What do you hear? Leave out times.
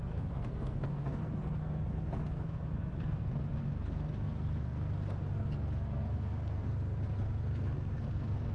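Kawasaki Teryx side-by-side's V-twin engine running at trail speed on a rocky track, its pitch rising and falling with the throttle, with scattered knocks and rattles from the rough ground.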